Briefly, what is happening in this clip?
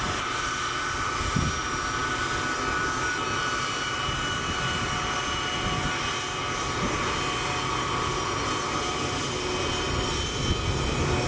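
Pratt & Whitney turbofans of a Boeing 757-based C-32A jet rolling along the runway: a steady jet rumble with several high whining tones.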